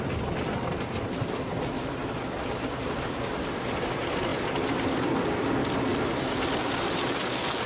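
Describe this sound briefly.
Rotating brushes of a Ryko SoftGloss XS rollover car wash spinning and slapping over the car's roof and windshield, heard from inside the car, with water running over the glass.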